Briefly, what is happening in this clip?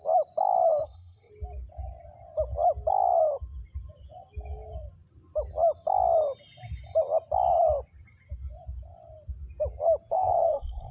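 Spotted dove cooing over and over.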